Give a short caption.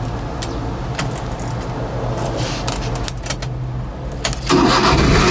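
Honda Acty HA2 kei truck being started: a few light clicks of the key in the ignition.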